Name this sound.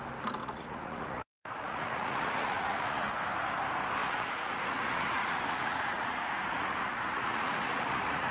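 road traffic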